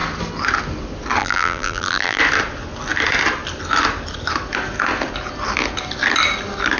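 Someone chewing frozen coffee ice cubes: a string of short crunches, about one to two a second.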